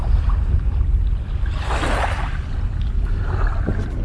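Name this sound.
waves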